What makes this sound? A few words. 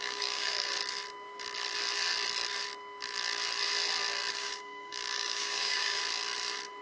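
lathe drilling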